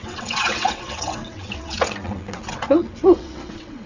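Liquid soup base pouring from a foil pouch into a saucepan of water, a steady splashing pour in the first half. Then a few sharp knocks as the pouch strikes and slips into the pot, and a brief vocal exclamation near the end.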